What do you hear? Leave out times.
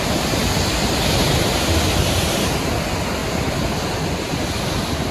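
Ocean waves breaking and washing up a beach.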